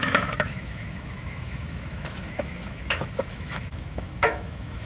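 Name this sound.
cookware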